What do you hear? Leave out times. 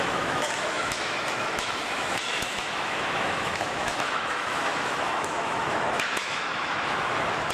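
Ice hockey play in a rink: a steady din of skating and voices, with scattered sharp clacks of sticks on the puck.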